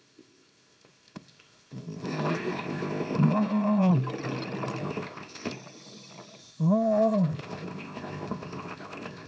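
Underwater audio of a scuba diver breathing through a regulator. After about two seconds of quiet there is a long rush of bubbling noise, twice carrying a short hum that rises and then holds steady.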